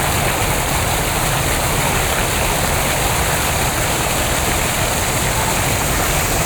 碧湖公園, Taipei City - The sound of water
The sound of water, Traffic Sound
Sony PCM D50+ Soundman OKM II
Taipei City, Taiwan, 9 July 2014